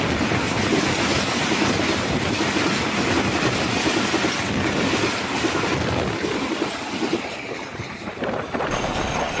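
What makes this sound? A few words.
train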